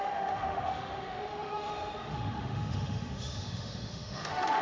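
Basketball being dribbled on a hardwood gym floor, with players' running footsteps, in a large sports hall.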